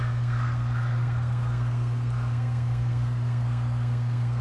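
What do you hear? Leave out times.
Steady low electrical hum.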